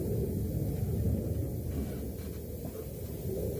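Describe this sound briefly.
Clicks and knocks of hands and fittings on a split-type air conditioner's outdoor-unit service valve and charging hose, while the line is pressurised to test the pipe for leaks.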